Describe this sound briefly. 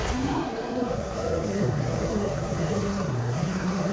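FPV racing quadcopter's electric motors and propellers whining.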